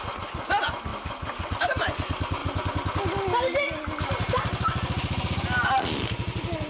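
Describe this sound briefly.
Royal Enfield single-cylinder motorcycle engine idling with a steady, quick beat of low firing pulses.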